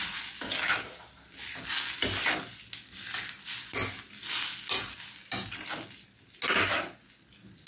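Steel ladle stirring chopped lemons through hot pickle liquid in a stainless steel kadai: repeated scrapes against the pan, with sharper clinks of metal on metal about three and a half, six and a half and seven and a half seconds in.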